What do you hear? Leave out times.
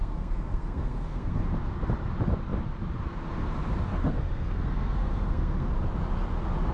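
Steady engine and tyre-on-road noise inside the cabin of an Audi A3 30 TFSI driving at road speed.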